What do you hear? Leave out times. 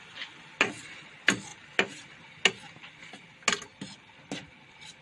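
Metal slotted spoon clinking and scraping against a stainless steel frying pan while stirring ground beef and garlic: about ten sharp, irregular knocks.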